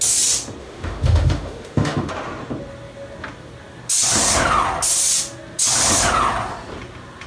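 Aerosol spray paint can spraying in four short hissing bursts, three of them close together in the second half, with a low bump of handling or the ladder about a second in.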